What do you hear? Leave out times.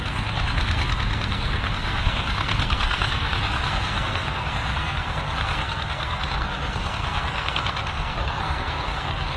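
John Deere farm tractor engine running steadily under load while pulling a plow through the soil.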